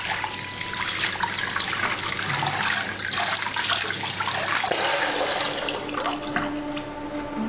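Tap water running into a bathroom sink, splashing over hands as a razor is rinsed under it.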